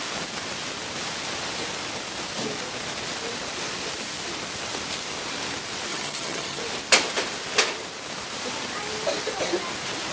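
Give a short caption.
Steady hiss of a home-video recording with faint murmuring from young children.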